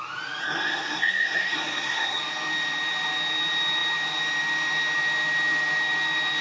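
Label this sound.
air blower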